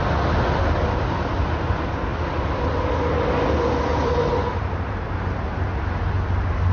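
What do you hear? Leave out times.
Steady highway traffic noise from cars and trucks passing.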